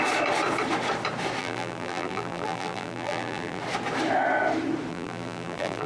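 Cloth shop rag rubbing and wiping over the grimy metal of a vintage sewing machine, faint and scratchy, with a short hum about four and a half seconds in.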